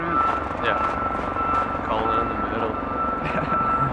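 Low outdoor rumble with a steady high-pitched tone throughout and people talking quietly in the background.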